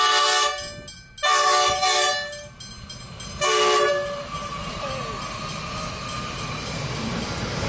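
Diesel locomotive's multi-tone horn sounding a chord in three blasts: one that cuts off about half a second in, a second shorter one, and a brief, loudest toot about three and a half seconds in. After it comes the steady rumble of a train running past.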